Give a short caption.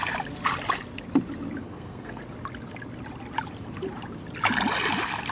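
Paddle strokes through water from a small boat.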